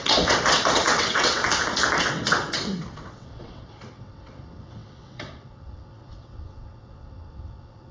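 Audience applause with distinct separate claps, dying away about three seconds in.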